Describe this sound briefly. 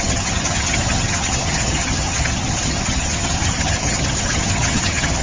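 Spring water pouring from a spout in a stone wall and splashing onto a heap of rocks, a steady trickling splash.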